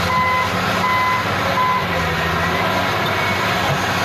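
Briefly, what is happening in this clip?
Heavy diesel engine of a Cat 375 excavator running steadily under load while it digs and loads.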